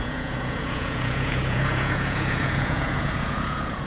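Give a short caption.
A motor vehicle driving past close by.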